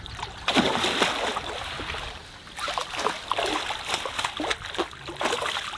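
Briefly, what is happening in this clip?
Hooked carp thrashing and splashing at the water's surface as it is played into a landing net.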